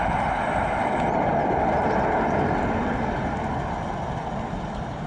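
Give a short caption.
Airbus A320 twin-jet engines at takeoff thrust as the airliner rolls past, lifts off and climbs away.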